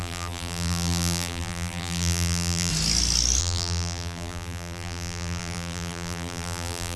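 Street traffic: motor vehicle engines close by, one rising in pitch as it speeds up about half a second in, and a louder one passing from about two to four seconds in, with a hiss at its loudest.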